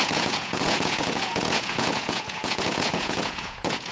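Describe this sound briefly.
Several Kalashnikov-type assault rifles firing rapid, irregular single shots and short bursts, the shots overlapping almost without a break.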